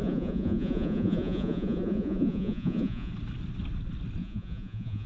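Wind buffeting the microphone aboard a small fishing boat: a steady low rumble that eases slightly about three seconds in.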